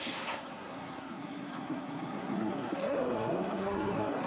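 Interior ride sound of a Mitsubishi Fuso Aero Midi MK (KK-MK23HM) route bus: its diesel engine note rises and grows louder from about halfway through as the bus accelerates. A brief hiss just after the start.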